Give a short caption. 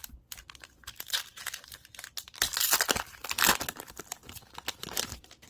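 Foil wrapper of a Pokémon TCG booster pack being torn open and crinkled by hand.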